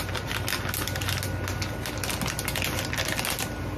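Plastic Ziploc freezer bag crinkling and crackling in quick irregular clicks as it is handled with a chop inside, dying away near the end, over a low steady hum.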